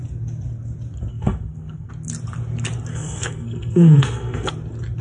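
Close-up eating sounds: biting into and chewing a fried egg roll dipped in egusi soup, with sharp crackles from the fried wrapper and wet mouth sounds. A short hummed "mm" comes about four seconds in.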